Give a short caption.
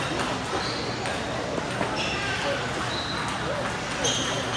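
Scattered sharp clicks of a celluloid table tennis ball on tables and paddles, about half a dozen, each ringing briefly, over a steady murmur of voices in a large hall.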